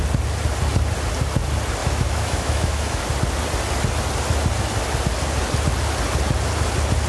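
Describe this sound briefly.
River rapids rushing steadily around an open canoe, with a low wind rumble on the microphone.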